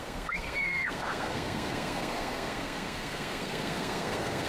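Small waves breaking and washing up the beach as a steady surf noise. About half a second in, a short high-pitched squeal that rises, holds and falls.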